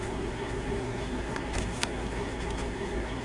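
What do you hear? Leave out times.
A deck of oversized tarot cards being shuffled by hand, giving a few brief sharp clicks as cards slip from one hand into the other, over a steady low hum.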